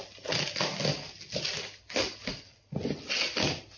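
Plastic stretch wrap crinkling and crackling in irregular bursts as it is pulled and peeled off a shipping box by hand, stopping near the end.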